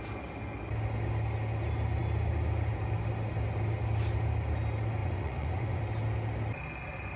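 A steady low motor hum from the spinning pottery wheel. It gets louder about a second in and drops back near the end.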